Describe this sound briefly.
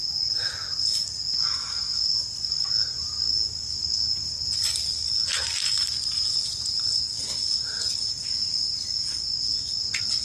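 Steady high-pitched insect chirring, with a few faint clicks and taps.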